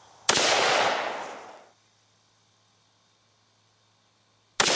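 Two shots from a Smith & Wesson Model 65 revolver in .357 Magnum, about four seconds apart, each a sharp crack followed by an echo that dies away over a second or so.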